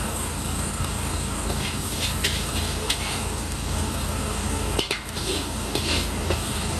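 Metal wok ladle scraping and clinking against the wok as fried flat rice noodles are scooped out onto a plate, in two spells of short strikes, over a steady low rumble.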